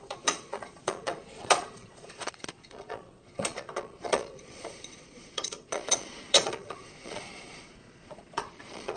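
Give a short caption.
Metal tools clicking and clinking against pipe fittings as compression nuts on service valves are tightened onto copper pipes with grips and a spanner, squeezing the olives to make the joints. Irregular short clicks and knocks, with scrapes between them.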